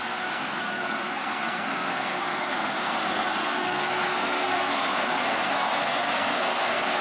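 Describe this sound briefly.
JCB Fastrac 4220 tractor and Krone BiGPack big square baler working through straw, the engine and baler running steadily and growing louder as they come closer.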